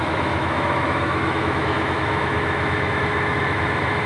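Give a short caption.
Mercedes-Benz Axor truck's diesel engine, heard from inside the cab, held at raised revs while parked to bring the coolant up to temperature for a viscous fan clutch check.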